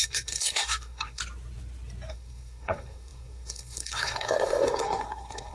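A quick run of sharp clicks and clinks, then from about three and a half seconds in liquid pouring and splashing into a vessel as it fills, its note settling into a steady tone before it stops.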